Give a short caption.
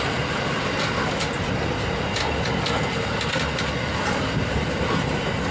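Grain hopper wagons of a long freight train rolling past on the rails: a continuous rumble of wheels on track.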